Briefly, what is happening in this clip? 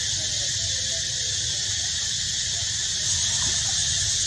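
A steady, high-pitched insect chorus, even and unbroken.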